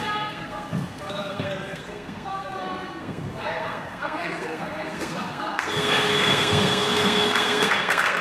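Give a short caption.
Floorball play on an indoor court: sneaker squeaks, knocks of sticks and ball, and voices ringing in the hall.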